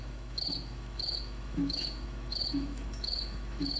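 Crickets chirping at night, a short pulsed high-pitched chirp repeating evenly about three times every two seconds.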